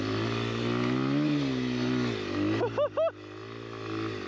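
Honda XR100's air-cooled single-cylinder four-stroke engine running under throttle, its pitch rising and falling about one and a half seconds in. About three seconds in, three short high squeals come close together, and then the engine drops to a quieter run.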